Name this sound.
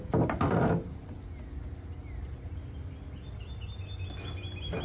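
paddle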